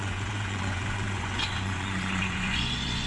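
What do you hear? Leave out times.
A light dump truck's diesel engine running steadily while the hydraulic hoist tips the raised bed and dumps a load of soil.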